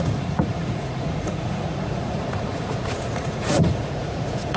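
Knocks and clicks of plywood panels being handled: a short click about half a second in, a louder knock a little before four seconds, and the sharpest, loudest knock near the end.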